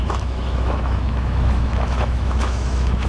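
Clarke 180EN wire-feed welder switched on and running idle: a steady low hum from its transformer and cooling fan, with a few light knocks and rustles over it.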